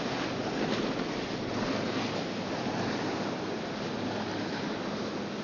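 Steady wash of waves and spray with wind on the microphone, under a low steady drone from an outboard-powered center-console boat running past at speed.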